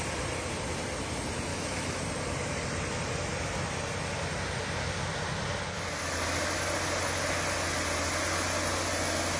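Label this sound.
bulldozer engine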